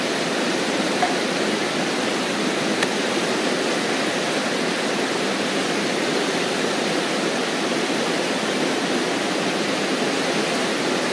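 Steady rushing of a fast-running river swollen with snowmelt, with a faint knock about two and a half seconds in.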